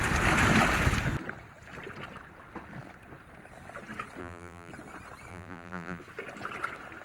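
Wind on the microphone and choppy sea water, which drop off sharply about a second in. What is left is the faint lapping of small waves, with a few light splashes.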